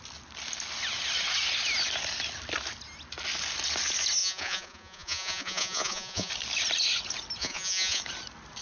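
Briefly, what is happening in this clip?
Bubbly slime crackling and popping as a metal tool is pressed into it, in a run of short bursts with brief silences between them.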